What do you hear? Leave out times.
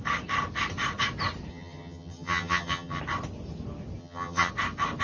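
Valve being lapped into its seat in a Cavalier Z24 2.4 cylinder head.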